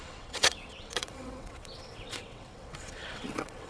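Honeybees buzzing faintly around an open hive, with a few light clicks and knocks scattered through.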